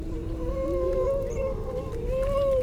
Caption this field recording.
grey seals soundscape ... generally females and pups ... area of salt marsh where the grey seals come to give birth oct - dec ... parabolic ... bird calls ... pied wagtail ... dunnock ... crow ... pipit ... redshank ... starling ... curlew ... all sorts of background noise ...